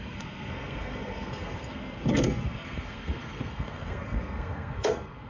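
Hood of a Ford F-250 Super Duty pickup being opened: a loud clunk about two and a half seconds in, then a shorter, sharper knock about five seconds in.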